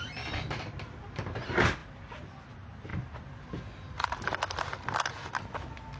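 Scattered knocks and clicks, the loudest a single thump about one and a half seconds in, then a quick run of taps and clicks about four seconds in as the phone is handled up close.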